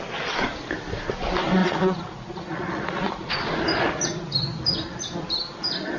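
An insect buzzing close by, loudest about one and a half seconds in, over soft footsteps through grass. In the second half a bird repeats short high notes.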